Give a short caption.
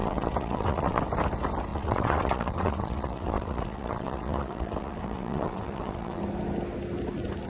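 Piaggio MP3 three-wheeled scooter's engine humming steadily on the move, with wind buffeting the microphone in gusts.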